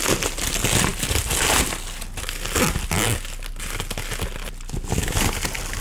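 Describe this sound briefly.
FedEx plastic mailer bag being torn open and handled, crinkling and rustling in the hands with irregular tearing crackles.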